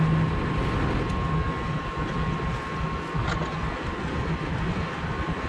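Tractor-driven feed mixer wagon running as its augers turn and mix a load of feed, a steady mechanical drone with a thin constant whine above it.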